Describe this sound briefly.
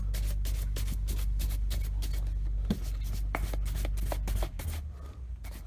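Shoe brush swept rapidly back and forth under hard pressure over the polished edge of a shoe heel, buffing the polish to a shine.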